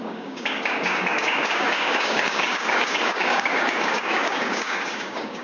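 A classroom of students applauding together, starting suddenly about half a second in and fading away near the end.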